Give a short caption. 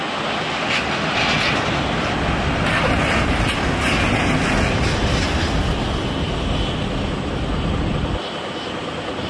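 Twin-engine widebody jet airliner on final approach, its engines giving a steady rumble that grows as it nears, with a faint high whine in the later part.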